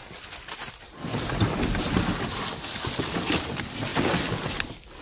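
Dry leaf litter rustling and crackling as a cardboard soapbox car on wooden wheels is dragged by a rope across the forest floor, along with footsteps in the leaves. It starts about a second in.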